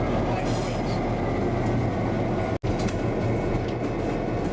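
Diesel locomotive running as the train rolls along the track: a loud, steady rumble. The sound drops out for an instant a little past halfway, then carries on the same.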